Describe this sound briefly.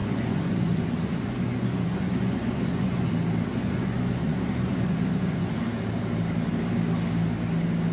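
A steady, loud, low mechanical hum that does not change.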